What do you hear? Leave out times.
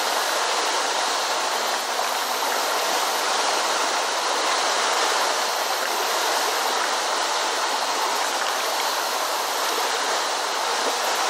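Steady rush of a flooded creek's flowing water.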